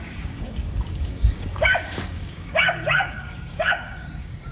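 A dog barking, four short barks in the second half, two of them close together.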